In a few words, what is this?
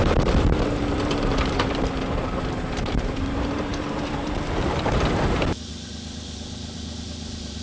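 UTV engine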